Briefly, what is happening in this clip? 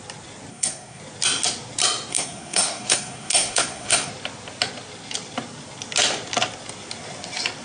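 Monroe model K mechanical calculator's exposed mechanism clicking as its hand crank is turned.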